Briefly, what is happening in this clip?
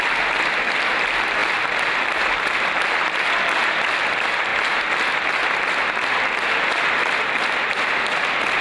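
Large concert-hall audience applauding steadily, a dense, unbroken wash of clapping.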